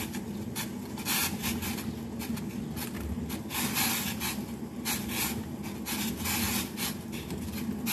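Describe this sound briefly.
Water at a rolling boil in a stainless steel pot, bubbling with irregular pops and crackles as boiled eggs are put in, over a steady low hum.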